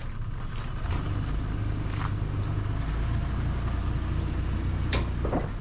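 Off-road 4x4 truck engine running steadily at low revs, with a few short, sharp knocks over it, the clearest about four and a half seconds in.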